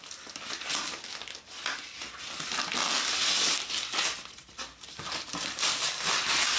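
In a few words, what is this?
packing paper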